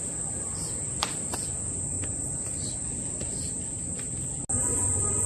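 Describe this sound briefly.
Crickets chirring in a continuous, steady high-pitched drone.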